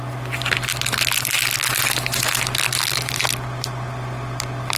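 Plastic packaging around a roll of washi tape crinkling as it is handled: a dense run of crackles for about three seconds, then a few separate crackles.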